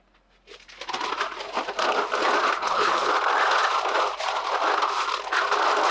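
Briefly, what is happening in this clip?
A single sharp click.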